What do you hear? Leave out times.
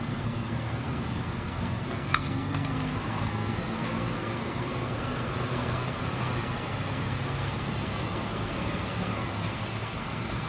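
Steady road-vehicle noise, a continuous rumble with a low hum that bends slightly in pitch a couple of times, with a few faint clicks.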